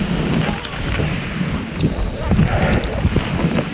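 Wind buffeting the microphone of a camera carried by a moving skier, a loud uneven rush that swells and dips, over the hiss of skis sliding through fresh powder.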